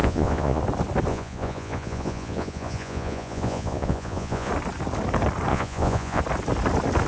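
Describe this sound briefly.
Wind buffeting the microphone over the rush and splash of water along the hull of a Corsair F28 trimaran sailing at about 10 knots, the noise swelling and easing.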